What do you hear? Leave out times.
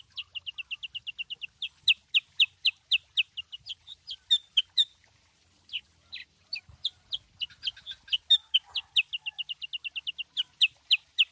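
Black-headed bulbul singing.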